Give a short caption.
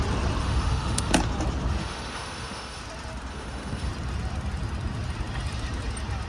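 Road traffic passing through a wide intersection.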